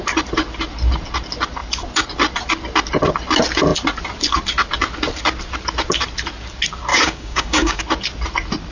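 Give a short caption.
A person eating.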